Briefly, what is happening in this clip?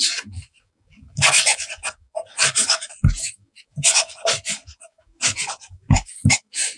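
Fountain pen nib scratching across paper in quick, irregular strokes as cursive is written, with short pauses between words.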